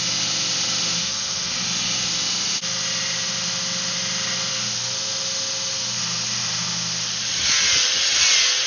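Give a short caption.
Belt grinder running steadily with a low motor hum as a buffalo horn handle with a brass guard is held against the belt.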